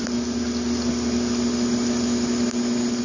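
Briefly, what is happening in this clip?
Reef aquarium pumps running with water flowing: a steady hum with a hiss, and a few short clicks scattered through it.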